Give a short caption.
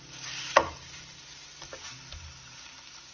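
Raw diced chicken and onions frying lightly in oil in a nonstick wok, stirred with a spatula that scrapes and knocks against the pan.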